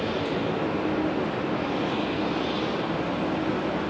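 Boeing 747-400ERF freighter's jet engines running at low thrust as it taxis: a steady, even jet rumble and hiss with a faint steady hum underneath.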